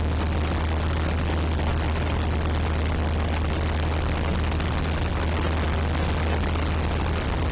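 Light aircraft's engine and propeller droning inside the cabin: a loud, steady low hum with rushing air noise over it.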